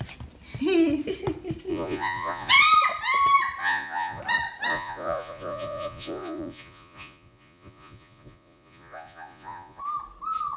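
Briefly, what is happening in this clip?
Four-week-old puppies whining and yipping in rapid, high-pitched calls, each one rising and falling.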